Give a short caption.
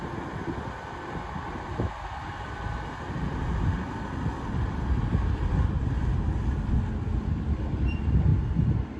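Farm tractor running as it hauls a twin-axle silage trailer past, a steady engine rumble with a faint whine above it and a few knocks.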